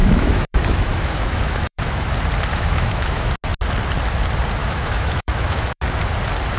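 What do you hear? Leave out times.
Heavy rain in a cyclone storm, with strong wind gusting against the microphone as a low rumble.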